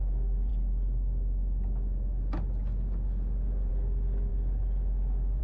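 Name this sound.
boat engine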